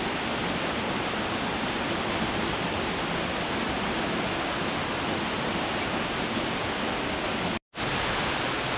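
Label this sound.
ambient noise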